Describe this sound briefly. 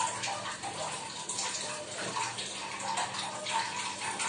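A hand mixing and kneading crumbly kue ketawa dough in a plastic tub: a steady run of soft, irregular rubbing and crumbling sounds as the flour mixture is pressed and turned.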